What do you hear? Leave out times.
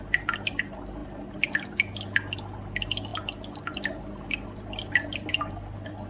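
Aquarium water bubbling and dripping in many quick, irregular drops over a steady low hum that drops out now and then.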